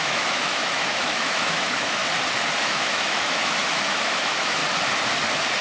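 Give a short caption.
The Werribee River running over rocks in shallow rapids: a steady rush of water.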